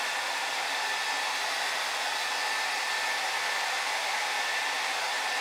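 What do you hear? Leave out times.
Handheld electric hair dryer running steadily, a continuous rush of blown air with a faint high whine in it.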